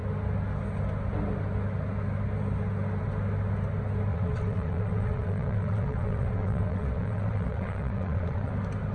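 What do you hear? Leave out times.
A steady low mechanical hum from a motor or fan runs throughout. A few faint light clicks come from foil food trays being handled.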